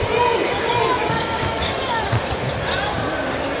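A basketball being dribbled on a hardwood court, with the arena crowd's voices murmuring underneath.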